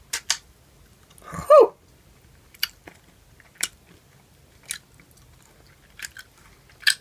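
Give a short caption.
Chewing a sour Skittle: scattered wet mouth clicks and smacks at an uneven pace.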